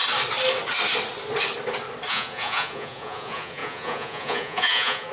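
Pork and bitter gourd broth bubbling at a boil in a stainless steel pot, giving irregular pops and crackles.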